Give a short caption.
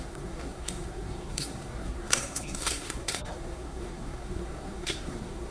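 Sharp clicks and cracks of a cooked king crab leg shell being broken and picked apart by gloved hands, close to the microphone.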